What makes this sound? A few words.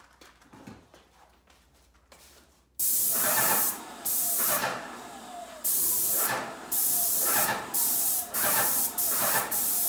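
paint sprayer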